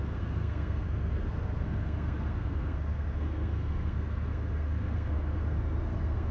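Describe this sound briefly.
Engine and tyre noise of a vehicle driving slowly on a paved road.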